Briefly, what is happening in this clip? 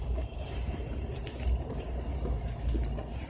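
Hands squeezing and crumbling lumps of dry grey sand in a plastic tub: gritty crunching and crackling, with a few sharper cracks as lumps break, over a low rumble.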